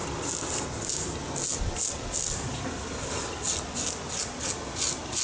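1930s Gillette "New" long open-comb double-edge safety razor cutting lathered stubble on the neck: short, crisp scratching strokes, about three a second.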